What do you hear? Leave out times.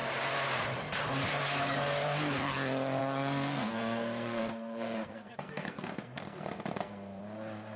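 Rally cars at full throttle on a tarmac stage, one after another. Each engine climbs in pitch through the gears and drops at every upshift as the car rushes past. There are three loud passes, and the sound cuts off abruptly between them.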